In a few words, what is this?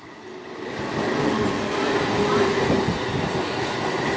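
train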